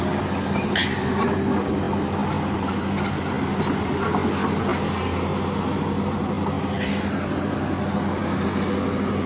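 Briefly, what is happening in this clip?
Doosan hydraulic crawler excavator's diesel engine running steadily under load as the machine crawls and tilts on its tracks.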